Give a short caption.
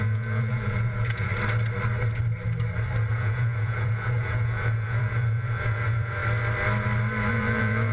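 Rally car engine run hard, heard from inside the cabin, its note climbing and dropping several times as the car accelerates and eases off.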